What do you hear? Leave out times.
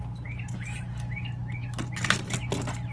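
Black building paper being cut and peeled back off a wall's wood sheathing: a few sharp rips and crackles.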